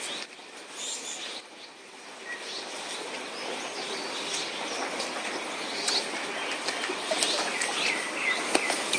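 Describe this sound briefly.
Outdoor ambience: a steady faint hiss with scattered bird chirps and a few light clicks and rustles.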